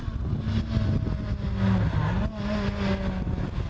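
Renault Clio R3 rally car's four-cylinder engine running hard at high revs as the car approaches at speed, the pitch dipping briefly a little past halfway and then holding steady again.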